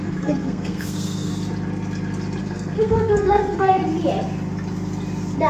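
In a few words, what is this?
water tap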